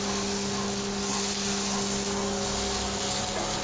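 Chopped onions sizzling as they fry in a little oil in a nonstick pan, stirred with a metal spoon, with a steady low hum underneath that fades near the end.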